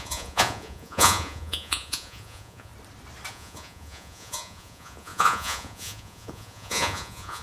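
Irregular metallic clinks and clanks, about eight in all, as puppies jostle in a wire dog crate and nose at its stainless steel bowls.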